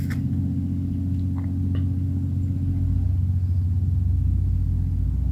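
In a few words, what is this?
engine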